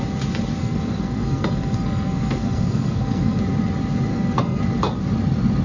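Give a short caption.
Stir-frying in a wok over a gas wok burner: food sizzling and a metal ladle scraping and knocking against the wok, over the steady noise of the burner flame.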